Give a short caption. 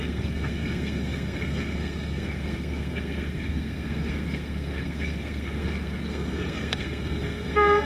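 WDM-3A diesel locomotive and its passenger train running steadily away with a low rumble.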